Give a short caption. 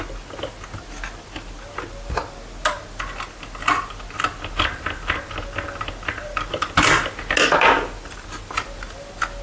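Small clicks and taps of a screwdriver tightening a terminal screw and of hands handling a plastic switchboard and its wires, scattered and irregular.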